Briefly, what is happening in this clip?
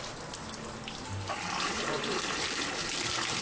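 Water running from a garden hose into a motorhome's fresh-water tank through its filler inlet.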